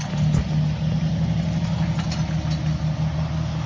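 John Deere tractor's diesel engine running steadily as it pulls a multi-row planter, with a single sharp click just after the start.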